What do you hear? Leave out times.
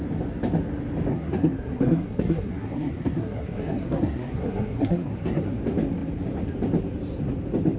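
Metro de Madrid Line 9B train running, heard from inside the car: a steady low rumble from the running gear with irregular clicks of the wheels over the track.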